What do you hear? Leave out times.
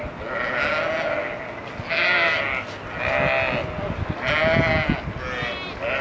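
A large flock of sheep bleating constantly, many wavering calls overlapping one another.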